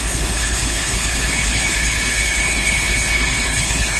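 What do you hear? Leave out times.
CF-104D Starfighter's General Electric J79 turbojet running steadily during a ground run: a loud, even rush of engine noise with a high, steady whine over it.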